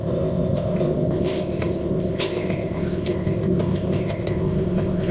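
An engine running steadily at idle, an even low hum, with a quick run of faint high ticks about two and a half to three and a half seconds in.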